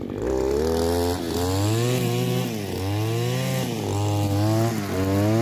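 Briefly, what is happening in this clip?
Petrol string trimmer (whipper snipper) cutting long grass along a fence line. Its engine pitch keeps rising and falling as the throttle is worked and the line loads in the grass.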